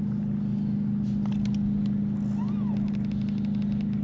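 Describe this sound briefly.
Steady low hum of a fishing kayak's electric trolling motor, running at a constant pitch, with faint scattered clicks from handling the rod and reel.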